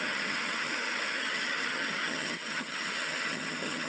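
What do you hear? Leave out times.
Kosi River in flood.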